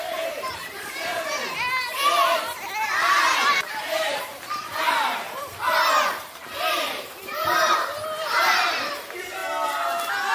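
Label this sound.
children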